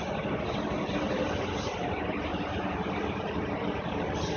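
John Deere 5050 D tractor's three-cylinder diesel engine idling steadily.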